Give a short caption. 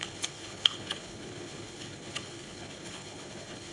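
Scattered small clicks and taps of plastic and metal parts being handled as a coiled spring is fitted into a chainsaw's plastic chain-brake handle, about eight in all.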